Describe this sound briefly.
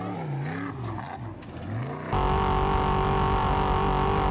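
Trophy Truck V8 engines at high revs on dirt. The audio cuts abruptly several times between a loud, steady engine note and quieter stretches where the pitch rises and falls as a truck revs and drives past.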